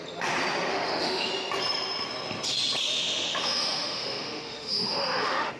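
A badminton doubles rally in a large hall: a quick run of sharp racket hits on the shuttlecock mixed with shoes squeaking and stamping on the court floor, each hit echoing.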